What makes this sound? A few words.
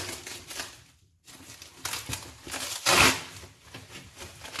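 bubble wrap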